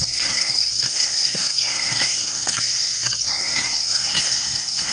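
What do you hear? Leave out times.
Steady high-pitched chorus of insects, with scattered clicks and rustles on top.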